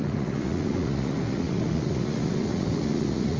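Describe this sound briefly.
Several quarter midget race cars with single-cylinder Briggs & Stratton Animal engines buzzing together at racing speed around the track, a loud, steady drone inside a large indoor arena.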